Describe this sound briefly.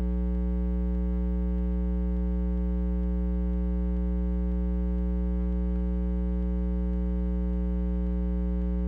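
Steady low electrical mains hum with a stack of overtones, unchanging throughout, and no other sound.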